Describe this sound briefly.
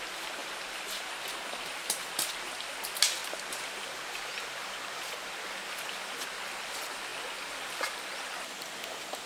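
Steady rush of a flowing creek, with a scattered series of small sharp knocks and clicks.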